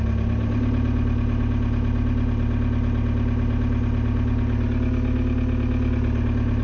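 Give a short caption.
Forklift running while its mast raises and lowers a pallet.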